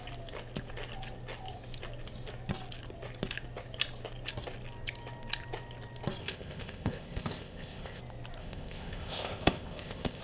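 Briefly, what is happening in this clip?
Close-up chewing and mouth sounds of a person eating rice and paneer curry by hand, with many small clicks and a few sharper crunches.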